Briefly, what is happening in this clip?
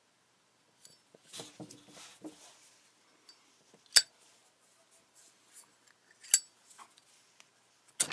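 Zippo windproof lighter handled.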